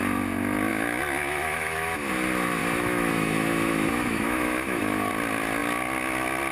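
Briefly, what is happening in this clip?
Yamaha sport quad's engine under way on sand, its revs rising and falling with the throttle.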